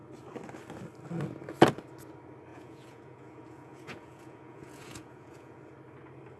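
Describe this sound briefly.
Handling noises as a kit box is moved off the table and a painter's mat is laid out.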